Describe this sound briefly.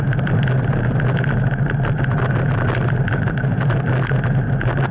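Steady, loud rumble of wind and road vibration picked up by a camera mounted on a moving bicycle's handlebars.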